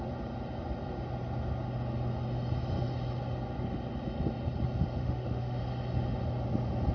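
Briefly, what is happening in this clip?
Large rotary snow blower truck's engine running steadily under load: a steady drone with a low hum.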